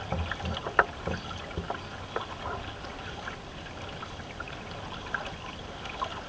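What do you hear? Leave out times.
Racing canoe being paddled: paddles dipping and water splashing and trickling along the hull, with scattered light clicks and knocks.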